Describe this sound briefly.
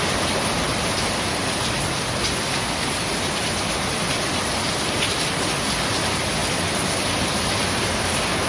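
Steady rain falling on corrugated roofing, an even hiss.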